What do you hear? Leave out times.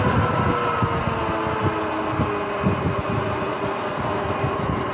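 Sur-Ron X electric dirt bike riding at speed: the whine of its electric motor and drivetrain, its pitch slowly falling and rising as the speed changes, over wind buffeting and road noise.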